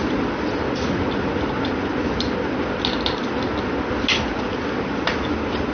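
Small clicks and knocks of an old compact camera's plastic body and parts being handled and worked apart, with one sharp snap about four seconds in, over a steady background noise.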